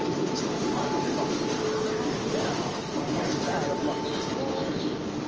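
Subway car running, heard from inside the car: a steady rumble and rush of noise, with a steady whining tone that holds for a few seconds at a time and breaks off.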